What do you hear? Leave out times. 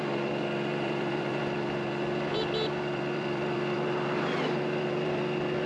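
2022 Mondial Turismo 80cc scooter engine running steadily at cruising speed, under a constant rush of wind and road noise.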